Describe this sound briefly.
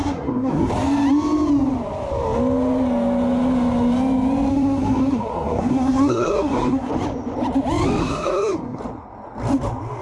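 Electric motors and propellers of a small FPV drone whining, the pitch rising and falling constantly with the throttle as it dives and flips. The sound drops out briefly a few times.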